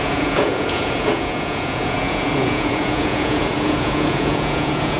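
PE foam splitting machine running steadily: an even mechanical drone with a few constant hums. Two light knocks come in the first second and a half.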